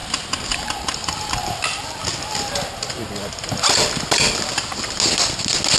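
Airsoft gunfire: a quiet lull, then two sharp single cracks a bit past three and a half seconds in, followed by a quicker run of cracks near the end.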